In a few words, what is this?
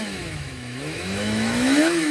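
motorcycle engine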